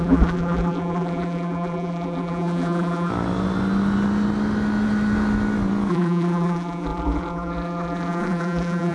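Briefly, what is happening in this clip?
Sport motorcycle's engine heard from the saddle under way.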